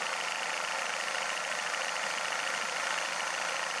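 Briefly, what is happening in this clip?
AA Sherwood-design HO-gauge live steam model of a GWR 42XX 2-8-0 tank locomotive running forward on compressed air with its wheels off the track: a steady hiss of air with a fast, even beat of exhaust from its cylinders.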